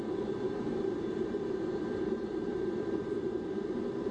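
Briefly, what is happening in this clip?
Cabin noise of a Tupolev Tu-154B taxiing, its three rear-mounted Kuznetsov NK-8-2U turbofans running at steady low power. A steady rumble with a few faint whining tones over it.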